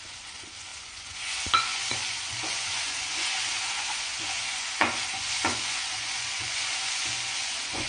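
Onion, tomato and capsicum masala sizzling in oil in a nonstick frying pan while a spatula stirs and scrapes it, cooking it down to a thick paste. The sizzle gets louder about one and a half seconds in, with a few sharp scrapes of the spatula against the pan.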